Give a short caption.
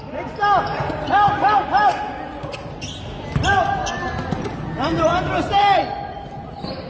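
Basketball sneakers squeaking again and again on a hardwood gym floor as players cut and run, with the ball bouncing.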